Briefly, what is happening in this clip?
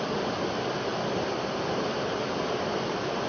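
River rapids: whitewater rushing over and between boulders in a steady, unbroken roar.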